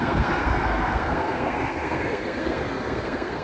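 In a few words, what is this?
road traffic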